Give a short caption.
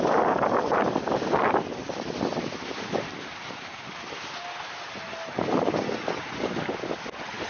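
Small waves washing up onto a sandy beach, coming in several long surges that swell and fall back, with wind on the microphone.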